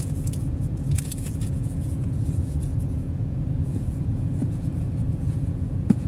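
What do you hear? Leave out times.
Handling of a cardboard smartphone retail box: the lid sliding off, with light rustling, scraping and a few sharp clicks from the packaging and inner tray as items are taken out. A steady low rumble sits under it throughout.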